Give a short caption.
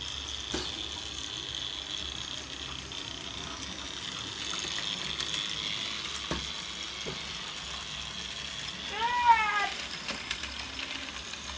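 Lego monorail (Airport Shuttle 6399) running along its elevated track with a steady high whine and a few light clicks.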